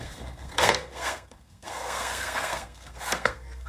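Cardboard packaging being handled, rubbing and sliding. A few short scrapes, and about a second of steady sliding rub near the middle as the oversized card in its cardboard sleeve is drawn out of the box.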